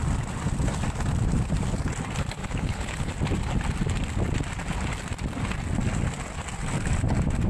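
Wind buffeting the microphone aboard a tuna fishing boat at sea, over a steady low rumble, with scattered small crackling knocks.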